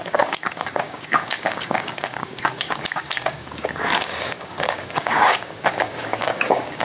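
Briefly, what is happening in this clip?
Close-miked eating sounds from a chocolate-and-nut-coated ice cream bar: the chocolate shell crackling and crunching between the teeth, with wet chewing and smacking clicks.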